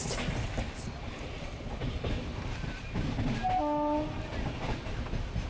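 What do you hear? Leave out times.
A passenger train's coach running at speed, heard at an open doorway.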